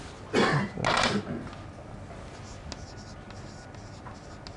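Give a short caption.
Chalk writing on a blackboard: a run of faint, quick, irregular taps and scratches as a line of words is written.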